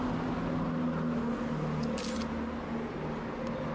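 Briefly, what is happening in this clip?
A car driving past on the street.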